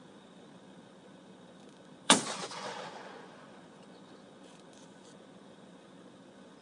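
A single 12-gauge shotgun shot, sharp and very loud, about one and a half seconds in, followed by a rolling echo that dies away over about a second and a half.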